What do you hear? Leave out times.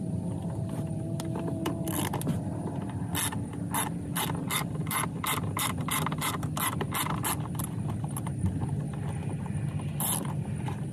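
Socket ratchet clicking in quick runs, backing out the 5.5 mm screws that hold the plastic trim under a steering column.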